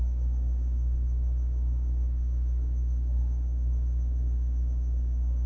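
Steady low electrical hum with a thin, constant high-pitched whine over it; no clear brush or other handling sounds stand out.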